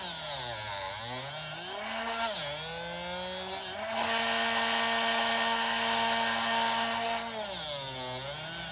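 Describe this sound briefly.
Drill Doctor 500X drill-bit sharpener running and grinding a split (self-tapping) point onto a twist drill bit: a steady motor hum with a grinding hiss.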